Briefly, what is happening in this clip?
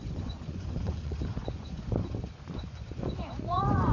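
Loaded metal shopping cart pushed over snow-packed pavement.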